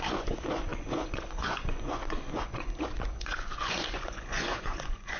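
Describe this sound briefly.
Crispy crust of deep-fried glutinous rice cakes (youzhagao) crackling and crunching as a cake is bitten and chewed.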